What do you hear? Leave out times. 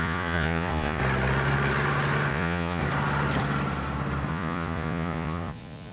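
GAZ-66 army truck's V8 engine labouring steadily as it drives through deep mud, growing louder as it comes closer.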